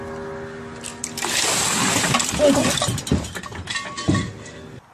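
Ice water tipped from a pot splashing and pouring over a man, with his gasps and yells through the splash, preceded by a long steady held tone. It cuts off suddenly near the end.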